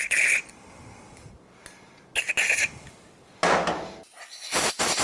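Aerosol brake and contact cleaner sprayed in two short hissing bursts into a cylinder head's stud holes, then, from about three seconds in, louder and harsher hissing blasts that start suddenly, as from a compressed-air blow gun blowing the holes out.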